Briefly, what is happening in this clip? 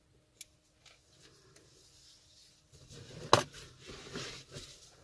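Scattered light clicks and clinks, with a few short rustling bursts.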